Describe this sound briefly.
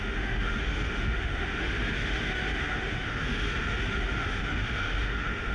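Steady rush of wind buffeting the microphone during a fast speedriding descent, mixed with skis running over snow.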